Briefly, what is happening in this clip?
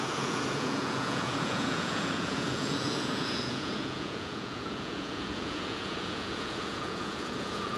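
A train running over the tracks: a steady rumble of wheels on rail with a faint high wheel squeal at times.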